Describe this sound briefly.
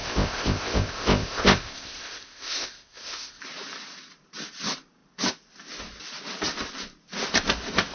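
Fabric of a down-filled sleeping bag rustling and swishing in irregular bursts as it is shaken and handled, fluffing out down that was compressed in vacuum-sealed packing.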